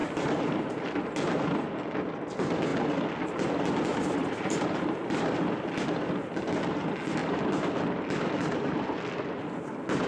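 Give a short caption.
Many fireworks going off at once.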